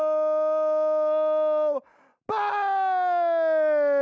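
A man's voice belting long, wordless held notes: one steady note for about two seconds, then after a short break a second loud note that slowly slides down in pitch.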